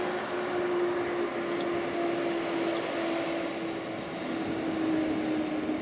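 Boeing 767's jet engines running as the airliner rolls along the runway after landing: a steady engine noise with one hum that slowly falls in pitch, growing quieter near the end.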